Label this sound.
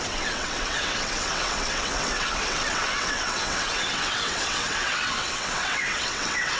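macaw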